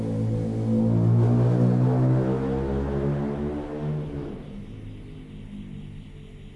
Soundscapes > Urban
Car passing by and setting distant alarm on
Noisy car passing kind of fast by my quite suburban yard and setting a distant alarm on. Recorded with Tascam DR-05X portable mini recorder.